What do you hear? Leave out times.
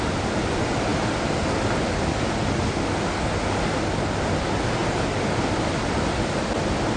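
Heavy whitewater of a large waterfall and its rapids rushing close by: a steady, dense noise that covers every pitch and does not change.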